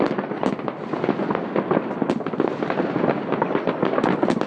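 Fireworks and firecrackers going off in many places at once: a dense, continuous run of bangs and cracks, with sharper, louder cracks standing out now and then.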